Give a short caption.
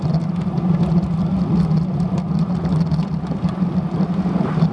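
Wind buffeting the microphone of a handlebar-mounted camera on a moving road bicycle, a steady rushing with a low hum underneath.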